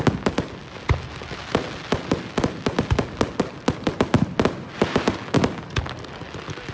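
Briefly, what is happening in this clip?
Aerial fireworks bursting.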